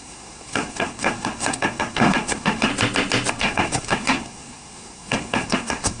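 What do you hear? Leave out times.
Kitchen knife chopping long green peppers into rings on a wooden cutting board. A few separate strokes come first.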